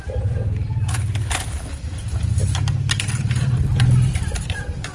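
Clothes being handled: faint rustling and scattered light clicks over a low steady rumble.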